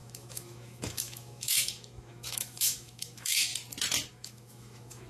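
Hands handling trading cards and a clear plastic card sleeve: about five short, sharp swishes and scrapes of card and plastic, the loudest about one and a half seconds in and near three and a half seconds in, over a low steady hum.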